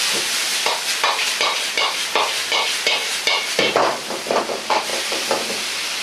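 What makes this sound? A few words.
wok stir-fry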